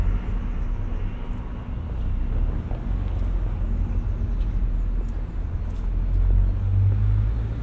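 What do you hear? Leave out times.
Village street ambience.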